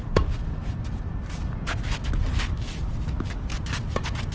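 Tennis rally: one sharp racket-on-ball hit about half a second in, then a player's shoes scuffing and shuffling on the court as he moves, with a fainter hit near the end.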